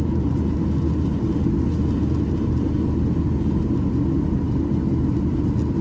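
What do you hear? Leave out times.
Cabin noise inside a Boeing 737-800 with CFM56-7B turbofan engines: a steady low rumble of engine and airflow noise with a faint constant hum over it.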